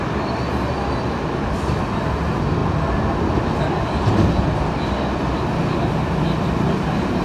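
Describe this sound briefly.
Commuter train running, heard from inside the carriage: a steady rumble of wheels and running gear on the track.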